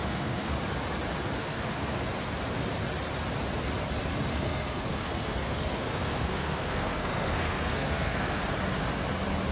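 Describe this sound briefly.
Heavy rain pouring steadily on a street, roofs and yard.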